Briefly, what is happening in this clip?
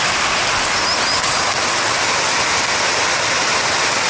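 White-water river rapids rushing steadily.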